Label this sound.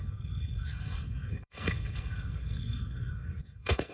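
pipe launcher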